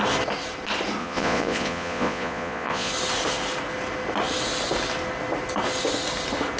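Chalk drawing lines on a blackboard: a few short, scratchy strokes, with scattered light clicks as the chalk meets the board.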